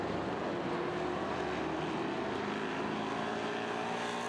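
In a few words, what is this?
race car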